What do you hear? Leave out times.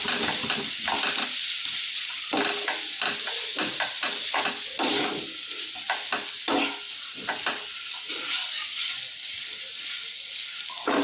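Wooden spatula stirring and scraping mashed potato around a non-stick pan, with irregular knocks and scrapes against the pan over a light sizzle of oil, while the spiced potato filling for batata vada is mixed and fried.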